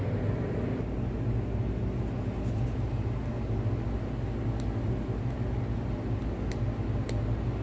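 Steady low machine hum, with a few faint ticks near the end.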